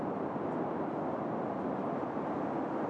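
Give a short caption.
Wind rushing over the microphone of a camera mounted on the roof of a moving car, mixed with tyre and road noise.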